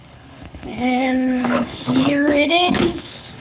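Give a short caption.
Clear plastic packaging bag crinkling and rustling in irregular bursts as a new coffee maker is unwrapped.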